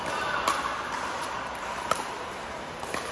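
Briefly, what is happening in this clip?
Pickleball paddles striking a plastic pickleball in a rally.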